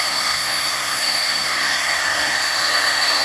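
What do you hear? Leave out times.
Black & Decker angle grinder with a buffing pad running against an acrylic aquarium panel, polishing it.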